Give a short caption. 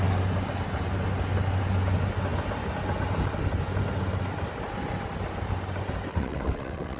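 Kubota DC70 combine harvester's diesel engine running steadily while the machine cuts and threshes lodged rice.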